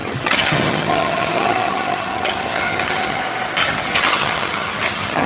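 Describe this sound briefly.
Ice hockey play in an arena: skates scraping the ice under a steady hiss, with several sharp knocks of sticks, puck and boards.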